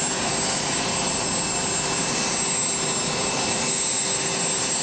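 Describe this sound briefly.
Jet aircraft turbine engines running steadily on the ramp: a constant high whine over an even rushing noise, unchanging in level.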